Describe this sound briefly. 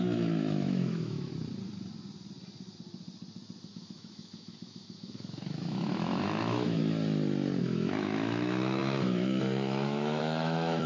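Honda XR100R dirt bike's single-cylinder four-stroke engine revving up through the gears in repeated rising sweeps as it rides past.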